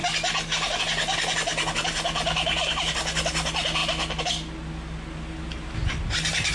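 Needle file rasping back and forth on a plastic rivet pin, about five quick strokes a second, pausing about four seconds in and then starting again near the end. The pin is being filed down because it won't quite fit through its mounting hole.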